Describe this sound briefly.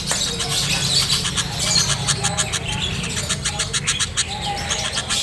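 Caged sooty-headed bulbul calling, giving a run of short chirps and squawky notes throughout.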